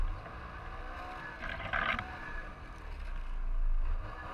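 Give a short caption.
Ski-Doo Summit 800 snowmobile's two-stroke engine running steadily, rising in revs a couple of times as the sled works through the trail. Several sharp knocks and scrapes cut in as branches and brush strike the sled.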